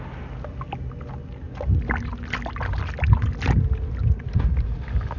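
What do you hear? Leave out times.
Hands crumbling and squeezing a soaked sand-cement block in a basin of water.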